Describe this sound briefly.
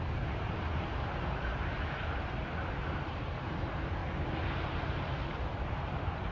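Boeing 787-9 jet engines running as the airliner rolls along the runway, a steady deep rumble that slowly fades.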